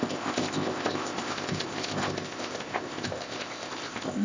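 Wooden horse-drawn cart on rubber wheels rattling and knocking as it rolls over a rough dirt track, with short creaks from its boards. A mountain river rushes steadily underneath.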